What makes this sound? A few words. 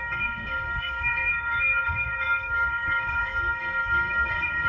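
crossing bell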